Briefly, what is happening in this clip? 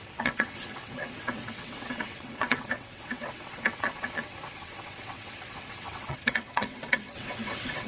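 Chopsticks and a wooden spoon clicking and scraping against a square nonstick frying pan as greens are stir-fried.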